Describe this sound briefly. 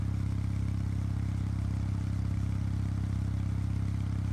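Kawasaki W800 Street's air-cooled parallel-twin engine running through its stock exhaust at a steady cruise, one low exhaust note holding the same pitch throughout with no gear changes or revving.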